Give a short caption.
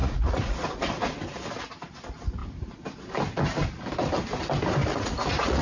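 Kittens scampering, pouncing and tumbling on a padded mat inside a fabric playpen: irregular pattering, scuffling and soft thumps, with a few louder thumps.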